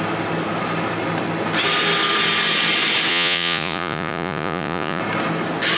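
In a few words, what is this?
rotary tool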